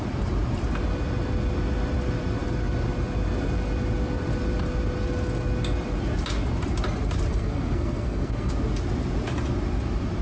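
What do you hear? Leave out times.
Steady low rumble of HVAC air-handling equipment moving air through a sheet-metal duct. Over it come a few light clicks and taps of a screwdriver and fingers in the plastic housing of a duct smoke detector.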